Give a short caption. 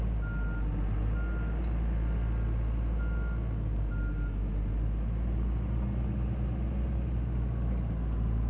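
Heavy-equipment diesel engine running steadily.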